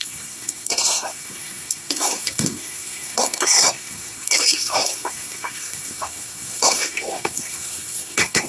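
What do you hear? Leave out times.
Metal spatula stirring and scraping a frying fish-head and lentil mixture in a metal pan, with repeated scrapes and knocks against the pan and a light sizzle.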